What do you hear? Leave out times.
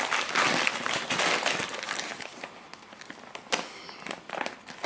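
Woven polypropylene fabric of a blue IKEA bag rustling and crinkling as it is handled and turned inside out through a gap in the seam.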